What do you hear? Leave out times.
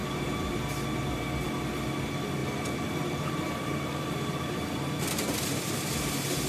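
Concrete plant's tilting drum mixer and plant machinery running with a steady hum and several constant whining tones.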